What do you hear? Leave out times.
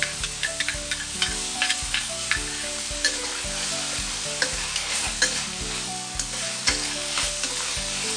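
Pork and shallots sizzling in hot oil in a stainless steel wok while a metal spatula stirs and scrapes them.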